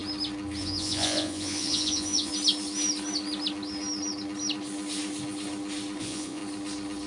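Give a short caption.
Baby chicks peeping.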